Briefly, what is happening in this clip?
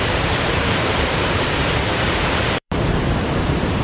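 Rain-swollen creek pouring over a waterfall and churning in the pool below: a loud, steady rush of water.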